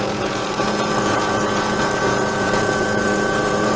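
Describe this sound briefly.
Helicopter running steadily, heard from on board: a constant mechanical drone with several unchanging high whining tones.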